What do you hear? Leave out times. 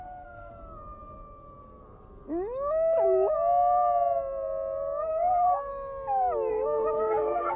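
Grey wolves howling. A faint howl comes first.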